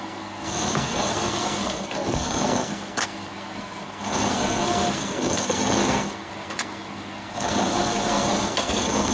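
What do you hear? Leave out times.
Herless combination mill's end mill cutting the head of a bolt blank in repeated light passes, with the footage sped up sixfold.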